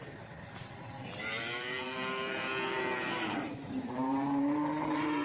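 Cattle mooing: two long moos, the second louder and still going at the end.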